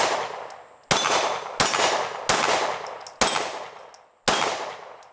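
Six 9mm shots fired one at a time from a Glock 19 pistol fitted in a Recover Tactical P-IX chassis, roughly a second apart. Each shot has an echo that trails off before the next.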